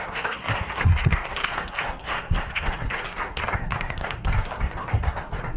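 Small audience applauding, a dense patter of hand claps that thins out near the end, with a low thump about a second in.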